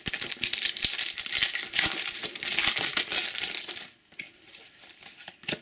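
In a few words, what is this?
foil packet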